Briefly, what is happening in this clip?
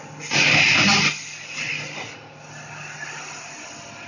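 Horizontal CNC machining center milling.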